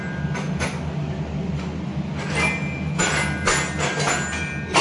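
Vadai batter frying in hot oil in a kadai, a steady sizzle, with scattered light clicks and knocks of utensils and a louder knock near the end.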